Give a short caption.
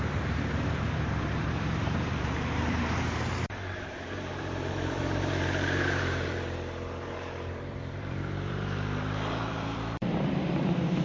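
Motorcycles riding past one after another through a bend, each engine's pitch rising and falling as it accelerates and passes.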